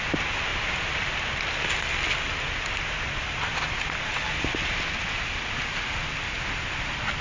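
Steady hiss of forest background with scattered faint crackles and rustles of dry leaf litter as a snared dove shifts and spreads its wings on the ground.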